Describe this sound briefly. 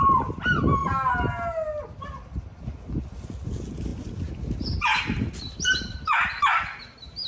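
XL American Bully puppies whining.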